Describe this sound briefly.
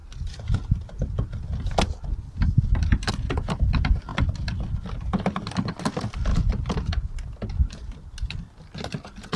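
Many small irregular clicks and taps over a low rumble, from pigeons moving about on the gritty floor of a loft.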